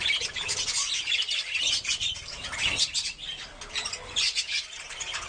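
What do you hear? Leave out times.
A flock of budgerigars chattering and chirping, many short calls overlapping without a break.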